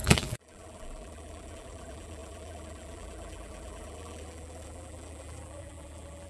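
A large fish thrashing in a cast net on the wet deck of a boat, with a few loud slaps and splashes that stop abruptly in the first half-second. After that, a steady low hum.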